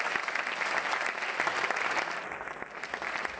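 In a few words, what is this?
applause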